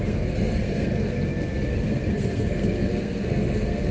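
Tractor engine idling, a steady low rumble.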